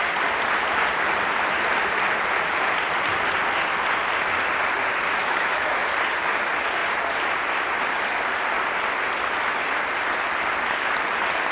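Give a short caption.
Concert audience applauding an orchestra after the final note of a piece.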